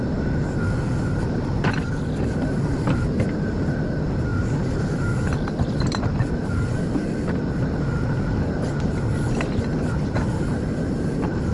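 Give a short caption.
JCB 4CX backhoe loader's diesel engine running steadily under load as the backhoe arm digs and dumps soil, with a thin steady whine above it. Occasional sharp knocks come from the arm and bucket.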